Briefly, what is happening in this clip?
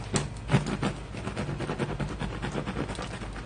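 Serrated bread knife sawing through the crust of a freshly baked corn bread loaf, giving faint, crackly scraping strokes.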